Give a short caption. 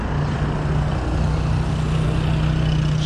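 Road noise of a bicycle ride: wind and road hiss on the camera's microphone.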